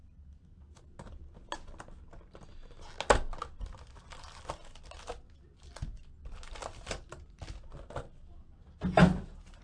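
Clear plastic shrink-wrap being torn and crumpled off a trading-card box: irregular crinkling and crackling with small clicks. The two loudest crinkles come about three seconds in and about a second before the end.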